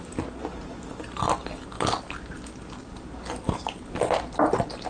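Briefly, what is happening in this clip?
Close-miked eating of glazed roasted chicken drumsticks: biting into the meat and chewing, heard as many short sharp clicks at an irregular pace, a few louder than the rest.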